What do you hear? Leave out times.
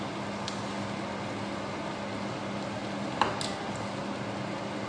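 Steady kitchen hum and hiss like a running fan.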